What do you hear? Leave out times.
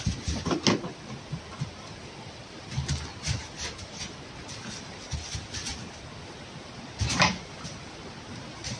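Scattered rustles, scuffles and light thumps of a red fox and a kitten wrestling on hay bedding.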